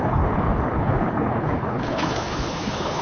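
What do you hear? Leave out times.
Small Harbor Freight gravity-feed touch-up spray gun hissing as it sprays paint in short passes.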